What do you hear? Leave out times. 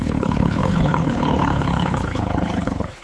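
A courting pair of Bengal tigers growling.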